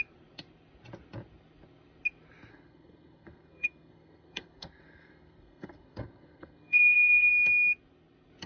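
Fluke 179 multimeter in diode-check mode. The probe tip clicks on IC pins, a few brief chirps sound, and near the end a steady beep lasts about a second as the probe lands on a pin that reads almost a dead short (0.026 V) on the damaged switch matrix.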